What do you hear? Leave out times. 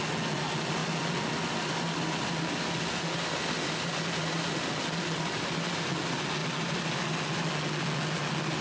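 Homemade forced-air propane burner running steadily: an electric blower pushes air through a stainless steel combustion tube, giving a loud, even hiss of air and flame over a low steady hum. The flame is burning on its own with the spark plug unplugged.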